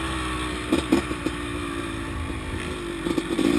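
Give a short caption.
1997 Honda CR250R's 250 cc two-stroke single-cylinder engine, heard from the bike's handlebar-mounted camera.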